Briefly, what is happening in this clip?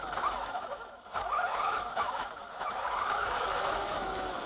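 Axial Wraith RC truck's electric motor and two-speed gearbox, set in high gear, whining as it drives over dirt and grass.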